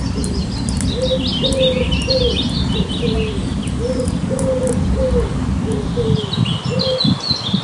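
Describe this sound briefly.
Wild birds chirping and singing.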